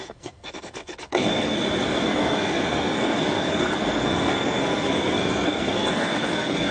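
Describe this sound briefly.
Metal lathe running and turning a round metal workpiece in the chuck: a steady machining noise with a constant high whine.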